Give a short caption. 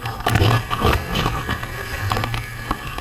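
Wind rushing over the camera microphone during a tandem paraglider launch.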